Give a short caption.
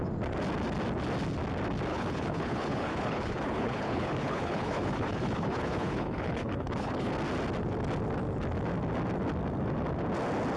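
Motorcycles riding at highway speed, recorded from a moving bike: a steady rush of wind on the microphone over the running engines and exhaust.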